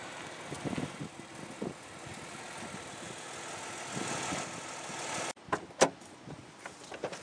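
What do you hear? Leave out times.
A Pontiac Grand Prix sedan drives up and slows to a stop, its engine and tyres running steadily.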